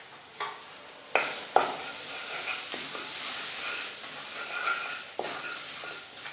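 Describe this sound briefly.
Spices frying in hot oil in an aluminium kadhai, sizzling steadily, while a wooden spatula stirs and taps against the pan.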